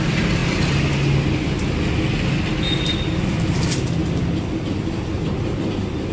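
Steady low background hum, with a few clicks and rustles as a nylon cast net with lead sinkers is handled; the sharpest click comes about four seconds in.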